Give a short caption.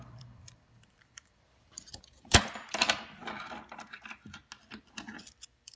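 Stainless steel valve parts clinking and clicking in irregular clusters as a three-way directional valve is reassembled by hand: the inner core set back into the valve body and the spring clips refitted.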